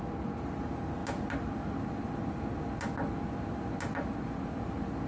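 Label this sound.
push button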